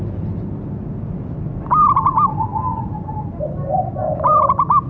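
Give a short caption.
Zebra doves (perkutut) cooing.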